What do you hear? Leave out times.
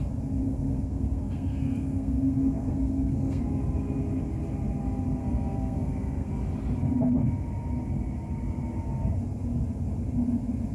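Cabin running noise inside a Siemens Class 350 Desiro electric multiple unit on the move.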